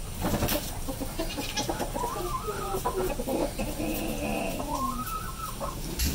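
Domestic turkey making a few seconds of quiet, wavering calls that rise and fall in pitch. A sharp knock comes near the end.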